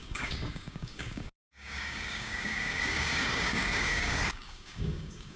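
Gumboot footsteps on the wet concrete of a milking shed. After a brief break comes a loud, steady hiss that grows a little louder and then cuts off suddenly about four seconds in.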